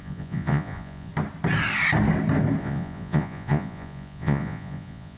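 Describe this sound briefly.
New Year's Eve fireworks going off at uneven intervals: scattered bangs of firecrackers and rockets, some near and loud, some distant and faint.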